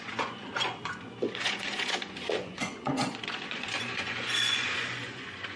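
Uncooked rice from a meal-kit bag being handled and tipped out: a string of small irregular clicks and rattles, with a rustling pour about four and a half seconds in.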